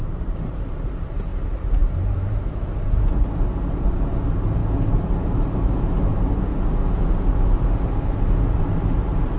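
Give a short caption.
Car driving, heard from inside the cabin: a steady low rumble of engine and road noise.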